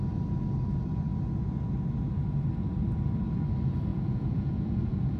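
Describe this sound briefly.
Boeing 777-300 twin jet engines at takeoff thrust, heard from inside the cabin over the wing: a loud, steady deep rumble with a thin steady whine through the takeoff roll, liftoff and initial climb.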